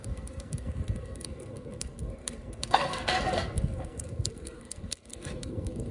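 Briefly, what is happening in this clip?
A dry-twig wood fire crackling under a cooking pot, with many scattered sharp snaps and clicks as twigs burn and are handled.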